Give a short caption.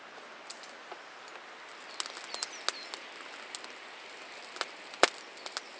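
Open wood fire crackling, with irregular sharp pops over a steady hiss.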